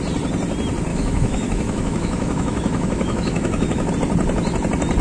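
Small boat engine running steadily with a rapid, even chugging, getting slightly louder near the end.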